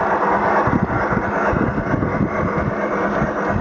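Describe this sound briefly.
Battery-powered Accucraft K27 model steam locomotive running along garden-railway track, its old Sierra onboard sound unit playing steam running sounds over the rumble of the wheels on the rails. The owner says the sound unit is not quite set up right.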